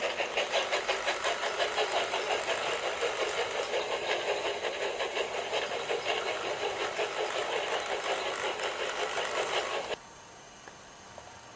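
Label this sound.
model train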